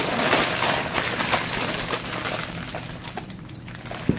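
Plastic Moon Pie wrappers crinkling as they are peeled open, fading out after about three seconds.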